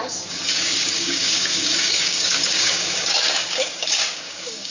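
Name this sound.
water tap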